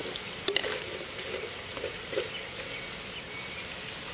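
Sliced bitter gourd deep-frying in hot oil in a wok: a steady sizzling hiss with scattered pops and crackles, and a sharp click about half a second in.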